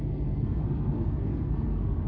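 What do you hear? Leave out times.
Steady road and engine rumble inside an Infiniti G sedan cruising at highway speed.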